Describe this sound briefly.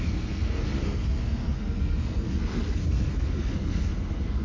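Steady low rumble of engine and road noise inside a moving vehicle's cab, with wind noise over it.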